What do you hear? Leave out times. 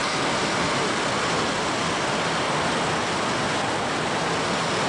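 Steady rushing noise of a freight train rolling across a rail bridge, even and unbroken, with no horn or distinct clanks.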